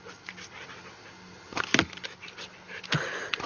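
A dog panting hard as it plays. There is one sharp knock about one and a half seconds in, and two lighter knocks a little over a second later.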